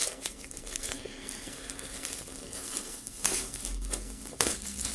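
Clear plastic shrink wrap being peeled and pulled off a vinyl LP sleeve, crinkling, with two louder crinkles in the second half.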